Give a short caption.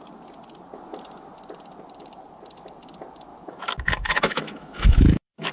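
Sharp, irregular clicks and taps of a tit pecking through sunflower seeds and hopping on a wooden bird feeder, close to the feeder's camera.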